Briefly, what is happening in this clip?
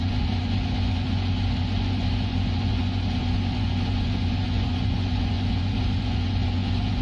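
Washing machine drum spinning at 1000 rpm in the spin cycle, heard from inside the drum: a loud, steady hum with an even rushing noise.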